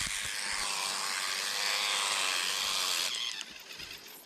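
Small battery-powered electric callus remover (foot file) running, its motorised roller used as a fishing reel to wind in the line with a hooked perch on it. The motor runs steadily and stops about three seconds in.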